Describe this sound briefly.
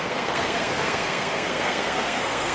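Double-decker electric street tram approaching slowly along its street track: a steady rumble of steel wheels on rail, mixed with street traffic noise.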